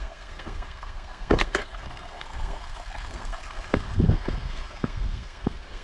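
Irregular footsteps and knocks on a trail over a steady rushing noise with a deep rumble.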